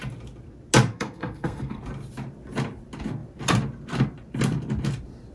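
Phillips screwdriver backing motherboard screws out of a steel PC case: a sharp metallic click right at the start and another about a second in, then a run of lighter clicks and scraping ticks as the screwdriver works the screws.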